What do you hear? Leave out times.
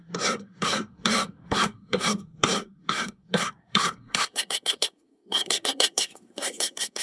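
Hand file rasping across the weld bead on a metal jigsaw housing clamped in a bench vise.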